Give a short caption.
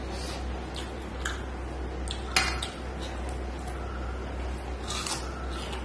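Fingers mixing rice and curry on a stainless steel plate, with scattered clicks and scrapes of fingertips and nails against the metal.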